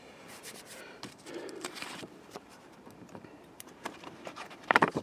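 Pen and paper being handled while marking out paper gaskets: irregular rustling and scratching, with a cluster of sharp clicks about four and a half seconds in.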